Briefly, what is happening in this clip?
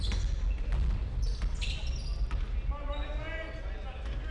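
Basketball game ambience in a large gym: a ball bouncing on the hardwood court again and again, with shouts and chatter from players and spectators echoing through the hall.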